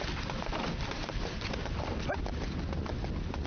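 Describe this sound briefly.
Hooves of a carriage horse clip-clopping on a dirt track as it pulls a wheeled carriage.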